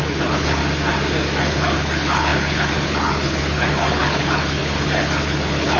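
Standing diesel passenger train at idle: a steady, even low hum from its diesel engines with no change in pitch.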